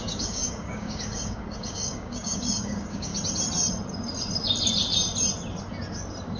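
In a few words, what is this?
bird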